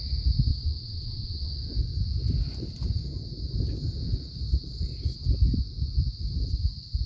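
Steady high-pitched insect chorus, an unbroken even drone, over irregular low noise.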